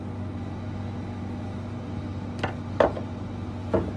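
Steady low hum, then a few sharp knocks and clinks in the second half, the loudest about three seconds in, as a glass mixing bowl is handled and scraped with a spatula.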